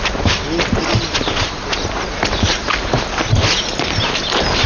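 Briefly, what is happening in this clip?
Small birds singing in woodland.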